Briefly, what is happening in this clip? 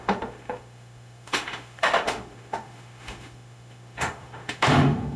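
Clear plastic microwave cover and plate clattering in light knocks as they are set inside a microwave oven.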